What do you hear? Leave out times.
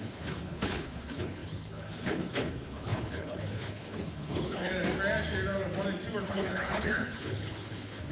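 Radio-controlled short-course race trucks running on an indoor track: repeated sharp clacks and knocks as the plastic trucks land and bump, over a steady low hum of the hall.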